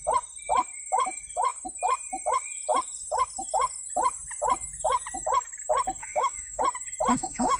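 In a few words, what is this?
waterhen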